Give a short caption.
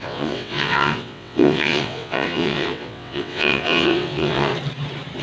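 A spoon scraping and clinking against a cooking pot in irregular strokes as tender, pressure-cooked mutton trotters are stirred over the heat to dry off the last of the water.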